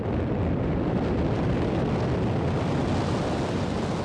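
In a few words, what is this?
wind noise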